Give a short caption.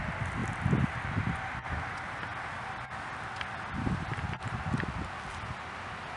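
Woodland outdoor ambience.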